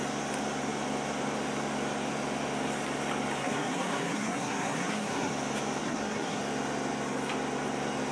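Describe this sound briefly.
Kubota mini excavator's diesel engine running steadily under hydraulic load while its bucket rips apart old wooden boards.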